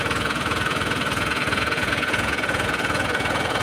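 Ashok Leyland Dost pickup's three-cylinder diesel engine idling steadily, with an even, rapid low pulsing.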